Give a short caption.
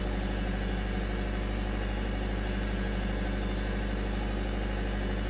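Two Kubota V3800T four-cylinder turbo-diesel generator sets running steadily in parallel at constant speed, each carrying about half of a 43 kW resistive load.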